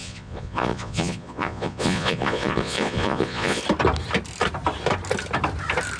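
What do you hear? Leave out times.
Hand tool work on metal: a socket ratchet wrench clicking in quick, irregular runs, with scattered sharp metal clicks and knocks, over a low steady hum.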